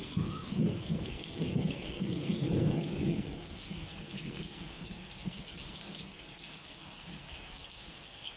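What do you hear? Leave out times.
Steady rain falling.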